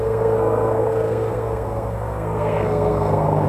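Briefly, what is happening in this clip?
Slingsby T67M Firefly's single piston engine and propeller droning steadily during an aerobatic display.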